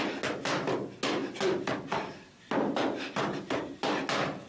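Boxing gloves smacking focus mitts in quick combinations, about a dozen sharp pops with a short pause about halfway through.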